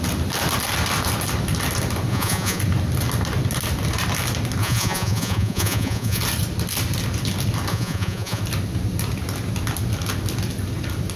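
Plastic snack packet crinkling as it is handled in the hands: a run of irregular rustles and crackles, densest in the first half and thinning out after.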